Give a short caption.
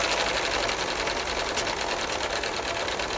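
Live-steam model Willamette steam donkey running fast, with a rapid mechanical beat and steam hiss.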